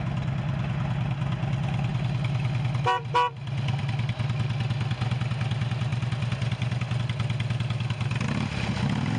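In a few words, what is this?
motorcycle engine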